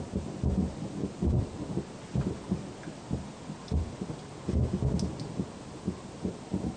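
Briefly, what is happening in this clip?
Aerial firework shells bursting in a rapid barrage, many booms and bangs overlapping.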